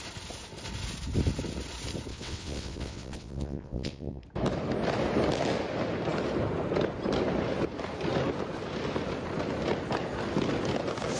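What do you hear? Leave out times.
A string of a thousand small firecrackers (Funke '1000 Rubine') going off as one long, rapid, continuous crackle.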